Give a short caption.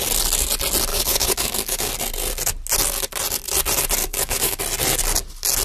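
Yellow Velcro hook-and-loop strips being peeled off a hook-and-loop board.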